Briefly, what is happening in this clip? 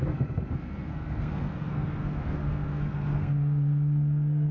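Straight-piped exhaust of a BMW M340i's turbocharged inline-six, heard loud from inside the cabin while driving.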